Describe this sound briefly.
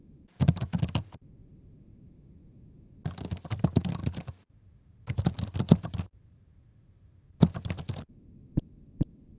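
Typing on a laptop keyboard.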